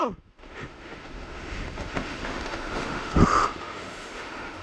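Wind rushing over the microphone and mountain bike tyres rolling on bare rock, growing louder as the bike gathers speed down a steep slab, with a heavy thump about three and a half seconds in.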